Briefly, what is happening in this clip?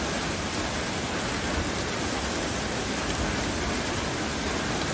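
Hail and rain falling hard on a car roof and the street: a loud, steady, dense hiss of many small impacts.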